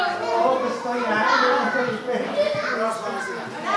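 Indistinct chatter of several people talking at once, with children's voices among them.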